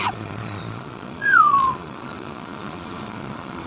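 A puppy whining: a brief sharp squeal at the start, then one clear falling whine of about half a second, about one and a half seconds in.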